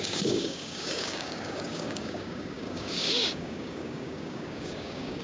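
Wind buffeting the microphone over fast-flowing river water lapping at a small boat, a steady noisy rush. A light knock comes near the start, and a short louder hiss about three seconds in.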